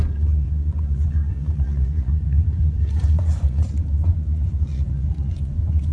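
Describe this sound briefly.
Steady low rumble of a moving car, heard from inside the cabin: engine and tyre noise.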